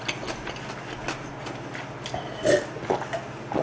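A man drinking water in gulps from a glass jar, with small wet mouth and swallowing clicks throughout and one louder gulp about two and a half seconds in.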